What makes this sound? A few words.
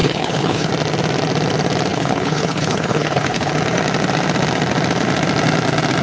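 dragster engine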